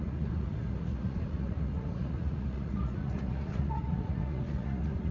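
Steady low rumble of airflow and engines inside the cabin of an Airbus A380 on final approach with flaps extended.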